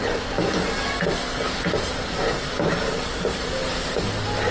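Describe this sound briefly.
Plastic spatula stirring and scraping a thick, sizzling milk-cake mixture of reduced milk, sugar and ghee in a nonstick pan: a steady frying sizzle with a short scrape at each stroke. The mixture is darkening and coming away from the sides of the pan, a sign it is almost done.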